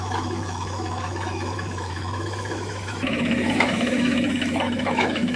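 Diesel engines of a JCB 3DX backhoe loader and a Mahindra 475 DI tractor running steadily. About three seconds in, the sound shifts to a higher, louder engine note with a few sharp knocks as the backhoe bucket dumps sand into the tractor's trolley.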